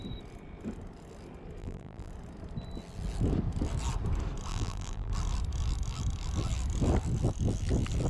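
Runcl Titan II 2000 fishing reel working, its mechanism clicking and ratcheting. A loud low rumble comes in about two and a half seconds in.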